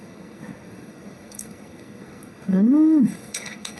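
A woman's closed-mouth "mm" of enjoyment, rising then falling in pitch, while tasting soaked oatmeal and chia, followed by two sharp clicks of a metal spoon against a glass bowl near the end.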